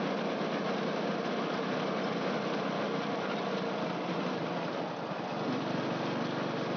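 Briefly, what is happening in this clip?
Vehicle engine running steadily on the move, with road and wind noise.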